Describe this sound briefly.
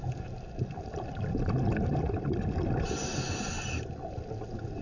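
Scuba diver breathing through a regulator underwater.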